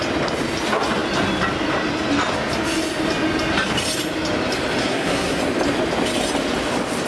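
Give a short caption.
Freight cars of a passing freight train (autoracks and boxcars) rolling by at speed, with wheels clacking over rail joints under a steady rolling rumble.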